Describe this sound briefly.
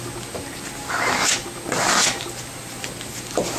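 Plastic scraper dragged across wet silk fabric, working methyl cellulose paste into the weave: about six separate scraping strokes.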